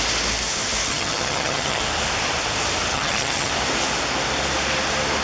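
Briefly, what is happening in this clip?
Floodwater rushing and churning through a drainage canal swollen well above its banks, a loud, steady rush of turbulent water.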